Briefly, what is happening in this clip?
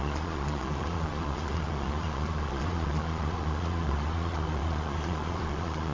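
Steady engine and road rumble heard inside a moving car's cabin, on snow-covered roads.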